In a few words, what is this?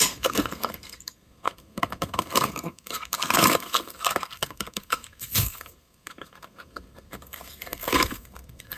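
plastic wrap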